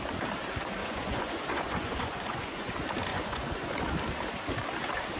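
Riding a Yamaha YPJ-TC electric mountain bike over a rough dirt trail: steady noise of tyres on the ground and wind on the microphone, with scattered clicks and knocks from the bike rattling over bumps, the sharpest about one and a half seconds in.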